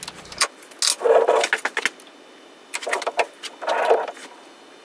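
A few faint metallic clicks and short clinking rattles as a metal lathe's tool post and carriage are handled and repositioned, the lathe itself not running.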